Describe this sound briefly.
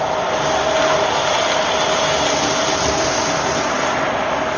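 Dyson vacuum running with its hose nozzle sucking up a pile of crunchy dry debris from a shag rug: a steady motor whine under continuous rattling and crackling as the bits are pulled through the hose.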